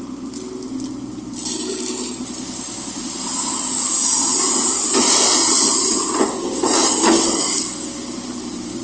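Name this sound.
water splash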